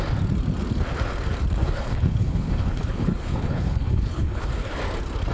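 Wind rushing over the microphone of a camera on a moving bicycle: a loud, steady low rumble.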